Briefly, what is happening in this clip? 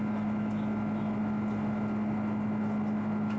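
Steady roar of an Airbus A330-300's jet engines and airflow heard inside the passenger cabin during the climb after takeoff, with a constant low drone under it.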